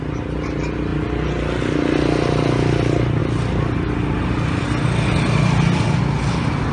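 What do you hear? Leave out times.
A motor vehicle's engine runs with a steady hum.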